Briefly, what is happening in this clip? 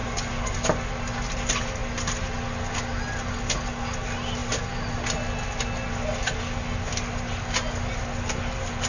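Feathers being plucked by hand from a bantam chicken carcass: faint, irregular ticks and small tearing sounds over a steady low hum.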